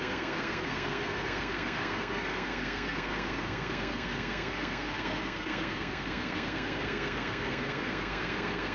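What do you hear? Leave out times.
Industrial tunnel microwave drying line for red dates running: a steady mechanical noise from its fans, motors and mesh conveyor, with a faint steady whine.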